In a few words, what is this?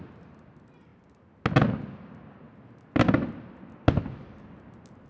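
fireworks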